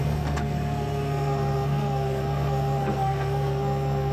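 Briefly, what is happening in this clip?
JCB 3DX backhoe loader's diesel engine running under working load, heard from inside the operator's cab, with a steady hydraulic whine that dips briefly as the levers move the backhoe arm.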